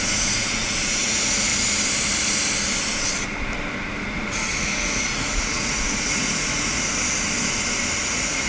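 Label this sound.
spray gun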